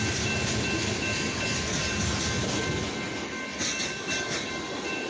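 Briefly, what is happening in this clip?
Covered hopper cars of a grain train rolling past.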